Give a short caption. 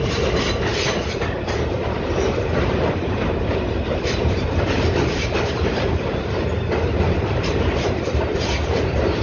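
R160A subway train running at speed through a tunnel: a loud, continuous rumble of wheels on rail with a dense clickety-clack.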